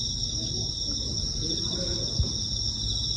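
Crickets singing steadily in a chorus at two high pitches. About two and a half seconds in there is a single short thump.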